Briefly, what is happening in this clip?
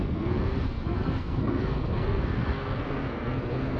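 Pre-bug Yamaha Zuma scooter's small two-stroke engine, fitted with a Malossi 70 cc kit and Malossi expansion pipe, under way with the throttle worked on and off.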